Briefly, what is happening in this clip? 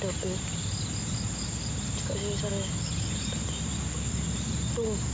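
Insects droning steadily at one high pitch over a low background rumble, with a few faint short calls scattered through.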